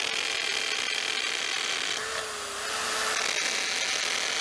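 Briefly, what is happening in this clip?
Electric drill with a masonry bit boring into a cement-stabilized compressed earth block wall, its motor running steadily under load with a gritty drilling noise. The drill eases off briefly a few times before biting in again.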